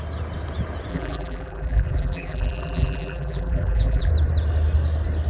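Shoreline ambience: a steady low rumble under many short, high bird chirps, with a couple of brief whistled notes near the middle and again near the end.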